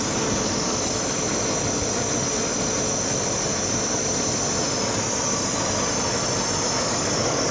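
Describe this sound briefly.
The Lincoln's 460 V8 idling steadily.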